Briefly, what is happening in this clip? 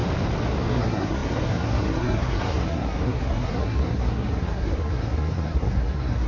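Light airplane on landing: a loud, steady rush of engine, propeller and airflow, heaviest in the low end.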